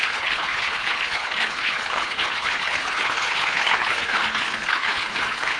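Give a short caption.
Studio audience applauding, a dense, steady patter of many hands clapping.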